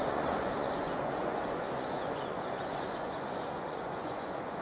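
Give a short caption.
Freight train's rumble fading away steadily as it moves off down the line.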